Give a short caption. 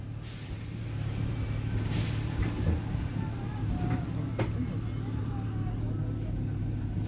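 Volvo B290R city bus engine running with a steady low drone, heard from inside the cabin.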